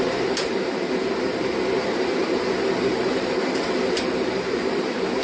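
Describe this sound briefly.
Steady mechanical hum under about half a dozen sharp clicks and snips of hand wire cutters working on thin wires.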